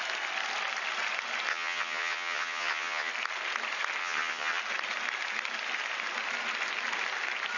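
A large crowd applauding steadily, with many individual claps standing out.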